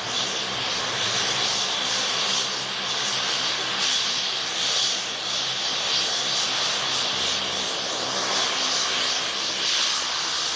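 Fixed-wing aircraft engine running steadily and loudly: a continuous rushing noise over a constant hum of several low tones, cutting in abruptly at the start.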